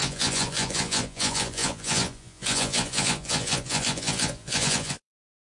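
Typewriter keys clacking in quick succession, with a short pause about halfway through, stopping about four and a half seconds in.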